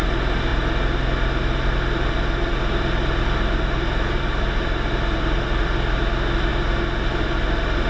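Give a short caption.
Light single-engine airplane's engine and propeller droning steadily in flight, heard from inside the cabin.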